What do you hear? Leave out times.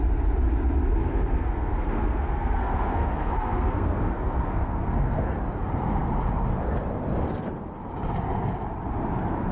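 Boeing 747 freighter's four jet engines at takeoff thrust: a loud, steady roar with a thin whine as the jumbo rolls down the runway and climbs away.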